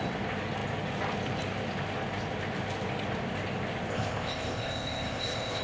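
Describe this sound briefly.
Steady machine-like drone with a low hum, with a few faint ticks.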